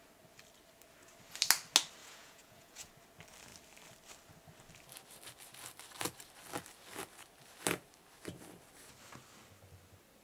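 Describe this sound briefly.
A kitchen knife cuts through a tonkatsu sandwich.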